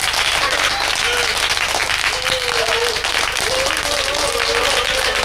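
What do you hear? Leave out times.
Applause: many hands clapping, with voices calling out over it.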